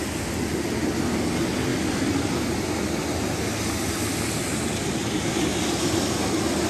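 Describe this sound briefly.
A motor vehicle's engine droning steadily over a constant rushing noise.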